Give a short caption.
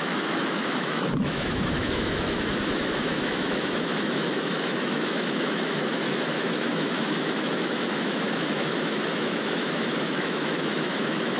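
Steady rush of a mountain stream running over rocks and a small cascade.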